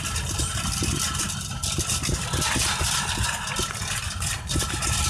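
Loaded shopping cart rolling across parking-lot asphalt: a continuous uneven rumble from the wheels, with many small clicks and rattles as it jolts over bumps.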